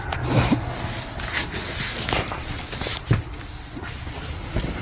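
Footsteps and rustling handling noise from a phone being carried as the person walks, with a few irregular soft knocks.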